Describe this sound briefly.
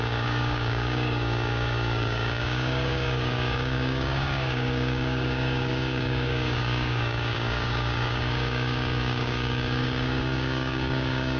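Yamaha YZ450F dirt bike's single-cylinder four-stroke engine held on the throttle through a stationary burnout, its rear tyre spinning on plywood. The engine note holds steady.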